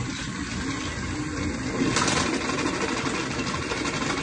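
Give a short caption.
Small battery motors of toy train engines whirring with a fast rattling tick as the trains run along plastic track.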